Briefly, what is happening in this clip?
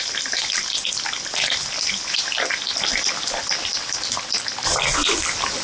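A series of sharp knife strokes on a wooden cutting board, ending in a quick run of cuts, as a block of tofu is cut.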